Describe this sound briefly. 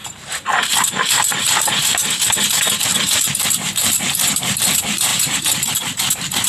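Spices being ground by hand on a sil-batta: the stone roller scrapes and rolls over the flat grinding stone, crushing dry-roasted cumin seeds and red chillies with water into a paste.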